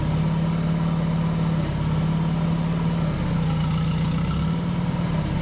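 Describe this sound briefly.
Farmall Super C's four-cylinder engine running at a steady idle, its note shifting several times along the way. It is running the freshly rebuilt hydraulic pump, with the fill plug off to burp air out of the system.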